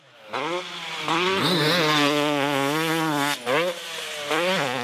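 Dirt bike engine revving: it climbs in pitch about a second in and holds high with a wavering pitch, then drops off briefly and is blipped twice before holding high again.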